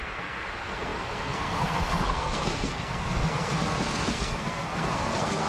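A train passing on the line: a rushing rumble with no clear tone that swells about one and a half seconds in.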